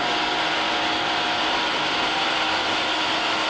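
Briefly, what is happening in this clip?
Rock drilling rig running in a tunnel: a loud, steady mechanical noise with a constant whining tone, easing slightly a couple of times.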